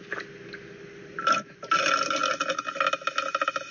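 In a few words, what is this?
drinking straw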